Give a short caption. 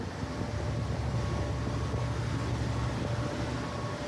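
Boat engine running steadily under way: a constant low rumble with a faint steady whine over a rushing hiss.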